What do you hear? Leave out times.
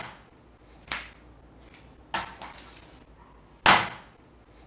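A repeating pattern of sharp percussive hits.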